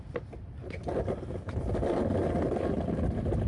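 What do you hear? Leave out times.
Surfskate wheels rolling over pavement: a steady rolling noise that swells and eases as the board carves.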